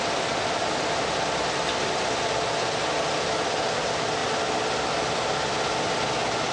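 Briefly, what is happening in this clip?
GM-550 straight-line folder-gluer running steadily: a loud, constant mechanical din with a faint steady whine.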